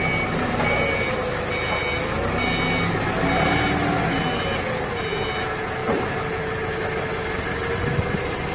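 Heavy forklift's engine running with its warning beeper sounding about one and a half beeps a second, stopping about four and a half seconds in. The engine pitch rises and falls as it moves the load.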